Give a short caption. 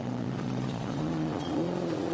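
Off-road 4x4's engine revving hard under load as it climbs a steep dirt bank.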